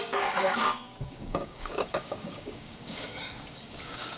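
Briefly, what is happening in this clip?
Metal ladle and steel plates and pots clinking and scraping as food is dished out.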